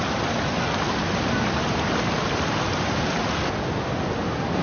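Steady hiss of rain falling, turning duller a little before the end.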